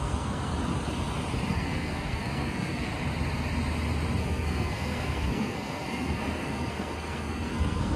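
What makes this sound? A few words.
traffic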